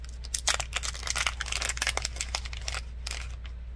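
Small plastic packet crinkling and rustling as fingers work it open, a quick run of crackles strongest through the middle.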